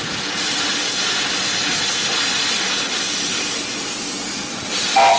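Miniature steam locomotive moving off slowly, with steam hissing steadily from its open cylinder drain cocks. About four and a half seconds in comes one short, loud toot of its whistle.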